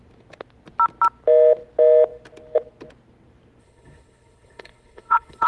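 Desk telephone keypad beeps: two short two-note beeps about half a second in, followed by two short buzzing line tones, then two more beeps near the end, as a call line is picked up.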